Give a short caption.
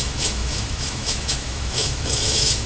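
Fine Accoutrements Marvel double-edge safety razor scraping through lathered stubble in a quick run of short strokes, with a few longer ones, faint.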